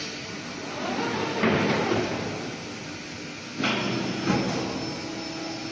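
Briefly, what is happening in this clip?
Machinery of a short-cycle hot press line running: a steady mechanical hum broken by sharp clanks and knocks from the vacuum-suction board loader as it picks up and moves particleboard.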